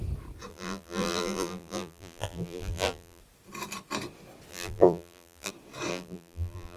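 A hand tool scraping over wood in irregular strokes, with a few short sharp knocks between them, the loudest about four and a half seconds in.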